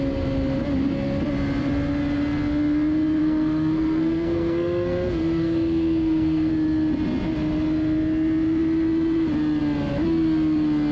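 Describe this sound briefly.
Honda CBR1000RR-R Fireblade's inline-four engine at racing speed, pitch climbing under acceleration and sagging through corners, with sudden jumps in pitch as the rider shifts gears.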